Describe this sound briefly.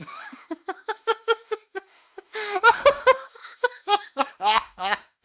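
A man laughing hard.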